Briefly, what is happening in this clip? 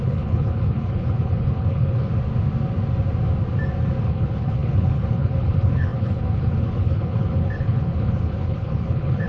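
Mitsubishi traction elevator car travelling upward, with a steady low ride hum and rumble throughout.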